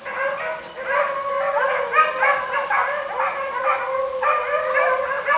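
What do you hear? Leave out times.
A pack of beagles baying, several hounds' voices overlapping without a break: the hounds running a rabbit's track in full cry.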